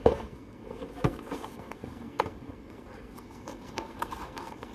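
Cardboard Lego box being handled: a few sharp knocks and taps, the loudest about a quarter second in, with faint rustling between.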